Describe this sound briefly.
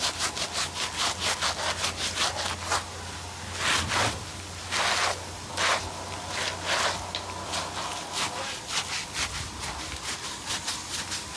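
Scrub brush rubbing over the soapy, wet coat of a pinto foal during a bath.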